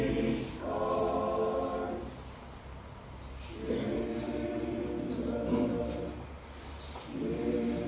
funeral, choir, hot summer day.
Runkel, Deutschland